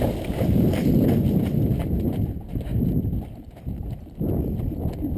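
Horse's hoofbeats on firm, dry ground as it moves off from a water jump under a rider: a steady rhythm of dull thuds, dipping briefly about three and a half seconds in.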